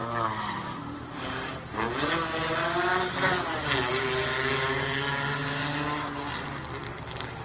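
Several stock-car engines running on the oval track together. One climbs in pitch about one and a half seconds in and falls away again over the next few seconds as it passes.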